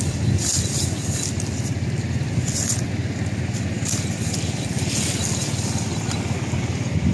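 Leaves and twigs of a tangerine tree rustling in short brushes as a hand parts the branches, over a low steady rumble.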